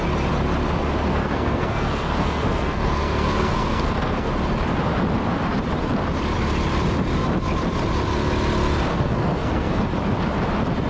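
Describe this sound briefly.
Rental go-kart engine running at racing speed, heard from onboard the kart, its note rising and falling with the throttle through the corners.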